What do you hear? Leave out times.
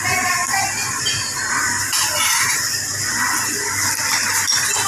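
A metal spoon stirring batter in a glass bowl, scraping and clinking against the glass in scattered knocks.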